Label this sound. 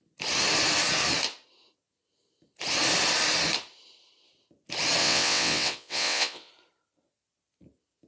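drill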